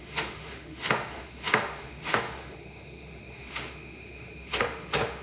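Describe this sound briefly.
Chef's knife chopping sun-dried tomatoes on a plastic cutting board.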